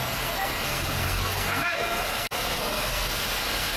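Steady hiss of rain and traffic on a wet city street, with a low hum underneath. A short burst of a voice comes just before two seconds in, and the sound drops out for a split second at about two and a half seconds.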